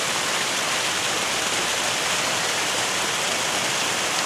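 Steady, even hiss of falling water, constant throughout with no distinct drops or strokes.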